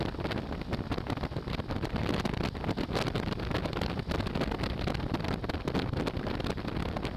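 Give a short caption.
Loud, steady wind rush and buffeting on the microphone of a motorcycle riding at about 90 km/h, with engine and road noise underneath.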